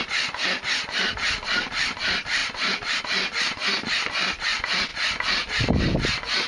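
A hand pump inflating a float tube bladder through a hose: quick, even strokes, each pushing out a rasping rush of air, about four to five a second. A low rumble comes in just before the strokes stop near the end.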